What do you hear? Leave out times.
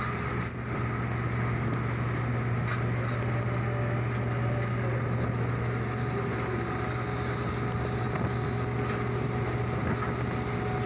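Diesel engines of heavy coal-loading machinery, a wheel loader and a grab crane, running steadily in a ship's cargo hold: an unbroken low hum that holds the same level throughout.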